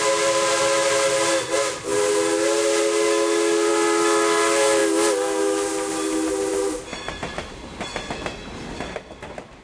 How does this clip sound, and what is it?
Steam Train at Crossing
New Hope & Ivyland Railroad 40 approaches a crossing blowing its whistle and ringing its bell.
steam-locomotive, trains, steam-train